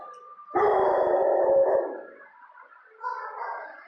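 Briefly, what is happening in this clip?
A dog howling in several drawn-out bouts.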